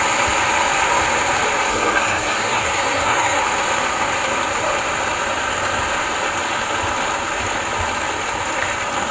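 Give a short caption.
Soya chunks in a thick sauce sizzling steadily in a steel kadai on a gas burner as they are stirred with a metal spatula.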